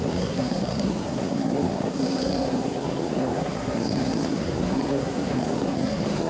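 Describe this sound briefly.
Kittens purring loudly and steadily while being stroked, a continuous fast rumbling pulse.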